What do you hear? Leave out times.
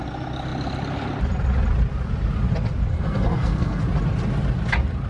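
Safari jeep driving, a steady low rumble of engine and road noise.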